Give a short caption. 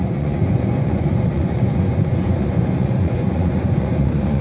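Steady low rumble of a Jeep's engine and tyre noise, heard from inside the cabin while it drives along the road.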